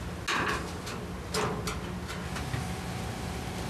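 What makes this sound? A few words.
tool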